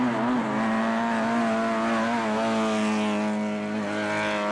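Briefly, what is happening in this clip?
BMW 3 Series cars driven hard on a dirt track, their engines held at high revs and rising and falling in pitch as the drivers work the throttle.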